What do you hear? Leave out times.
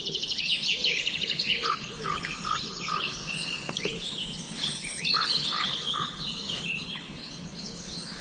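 Wild birds singing and calling in quick chirps and rapid trills.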